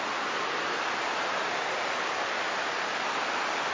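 Mountain river rushing over boulders in rapids: a steady, loud rush of white water.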